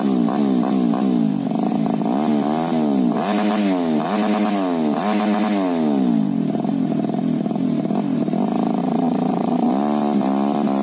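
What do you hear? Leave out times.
Yamaha Jupiter 130cc motorcycle engine revving up and down again and again as it is ridden, its pitch climbing and dropping in repeated sweeps.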